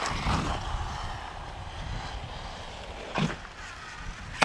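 Brushless electric motor of a 1/16-scale RC truck whining as it drives, with the pitch gliding as the throttle changes, under wind noise on the microphone. A thump a little over three seconds in and a sharp knock near the end.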